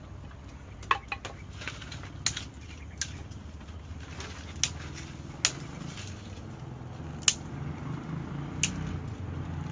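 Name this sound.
twigs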